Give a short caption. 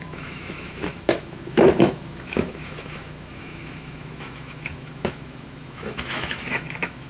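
Paper and thin card being handled, folded and pressed down by hand on a wooden worktable, with faint rustling and rubbing.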